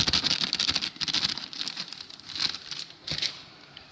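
Plastic bag crinkling as glutinous rice flour is shaken out of it into a stainless steel bowl. The rustle is dense for about the first two seconds, then thins to a few short rustles near the end.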